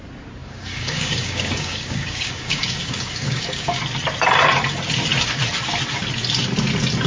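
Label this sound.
water tap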